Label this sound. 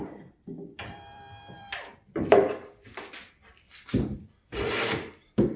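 linear actuator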